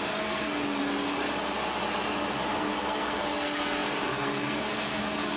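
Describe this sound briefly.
Cat 309 CR mini excavator running steadily, its C3.3B diesel engine and hydraulics working as it digs with the bucket.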